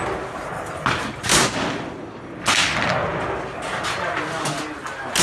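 M1 Garand rifle fired from a shooting bench: two loud shots, one about a second in and one near the end, with two fainter shots in between.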